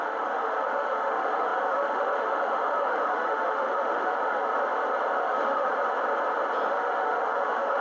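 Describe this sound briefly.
Sound decoder in a model HST power car playing its MTU diesel engine sound file, idling steadily through the model's small speaker. The sound is thin, with no deep bass.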